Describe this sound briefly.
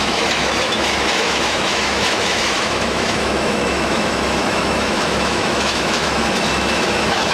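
Jet airliner engines at close range, a loud continuous rush with a faint whine that slowly falls in pitch as the aircraft passes.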